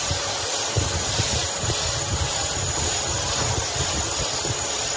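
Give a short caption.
Steady hiss with an uneven low rumble beneath it, and a few faint knocks as wooden frame parts and a bar clamp are handled.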